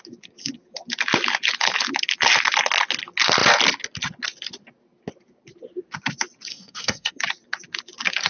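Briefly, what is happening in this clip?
Baseball trading cards being flipped and slid one over another in the hands.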